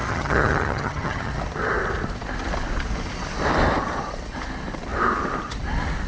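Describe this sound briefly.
A mountain bike being ridden on a trail.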